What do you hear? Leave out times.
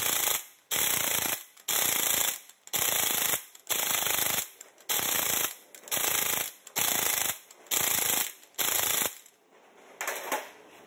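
Impact wrench with a 100 ft-lb torque stick running the wheel's lug nuts down tight, in a long series of short bursts with pauses between them.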